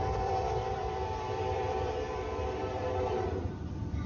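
Freight train of autorack cars passing close by, a steady rumble from the rails. A locomotive air horn sounds one long chord over it, which stops about three and a half seconds in.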